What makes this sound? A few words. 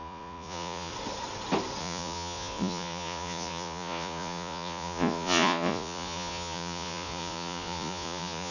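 water tap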